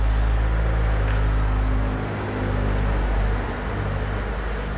Sound effects > Vehicles
250427-15h36 Gergueil - Car in village
Subject : A car passing though the narrow streets of a village. Date YMD : 2025 04 27 15h36 Location : Gergueil France. Hardware : Zoom H5 stock XY capsule. Weather : Processing : Trimmed and Normalized in Audacity.
2025, car, H5, XY, Gergueil, 04, motor, Zoom, April, engine, Vehicle, Spring